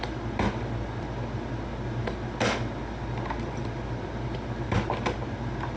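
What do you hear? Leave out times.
Plastic water bottle knocking and clattering on a hard floor during bottle flip attempts: several separate sharp knocks.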